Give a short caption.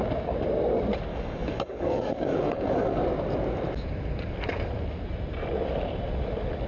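Skateboard wheels rolling over stone paving, a steady rumble.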